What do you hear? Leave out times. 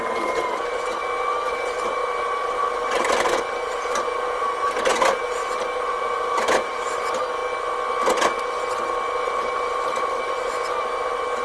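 Excavator running, heard from inside the operator's cab: a steady machine whine with occasional knocks and rattles as the bucket pushes soil into a trench.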